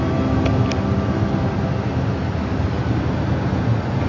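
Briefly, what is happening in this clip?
Steady road noise inside a moving car's cabin at highway speed: low tyre and engine rumble with a faint hum.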